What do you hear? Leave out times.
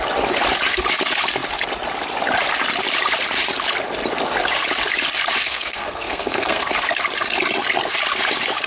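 Rice being washed by hand in a plastic basin of water.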